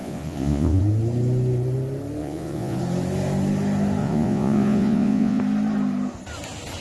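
A Mini hatchback's engine revs hard as the car accelerates through deep ford water. Its pitch climbs over the first two or three seconds, then holds high and steady until it cuts off abruptly about six seconds in. A rushing, splashing water hiss follows.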